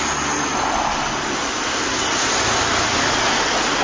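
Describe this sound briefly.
Steady background rumble and hiss, like road traffic, with a low engine-like hum that comes and goes.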